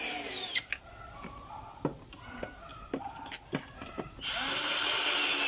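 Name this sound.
cordless drill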